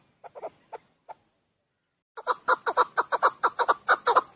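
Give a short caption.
Caged chukar partridge calling.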